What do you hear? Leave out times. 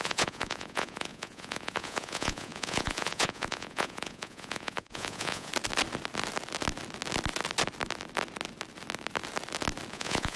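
Continuous irregular crackle of scattered sharp clicks, like an old-film or record crackle effect, with no other sound.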